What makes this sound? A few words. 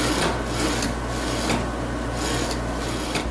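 linear rail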